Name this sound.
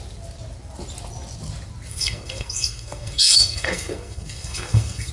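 baby monkey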